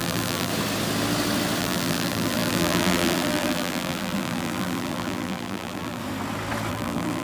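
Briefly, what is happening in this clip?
JCB 3DX backhoe loader's diesel engine running steadily under load as its front loader bucket pushes and levels soil.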